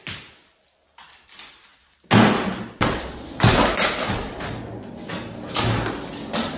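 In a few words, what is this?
oscillating multi-tool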